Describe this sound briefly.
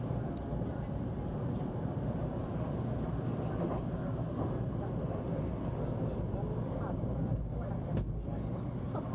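Steady running rumble of a Taiwan High Speed Rail 700T train at speed, heard inside the passenger cabin, with people's voices in the background.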